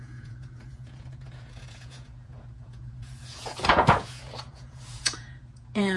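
Pages of a coloring book riffled quickly, a short fluttering rush of paper about four seconds in, with soft paper rustling from hands on the pages before it.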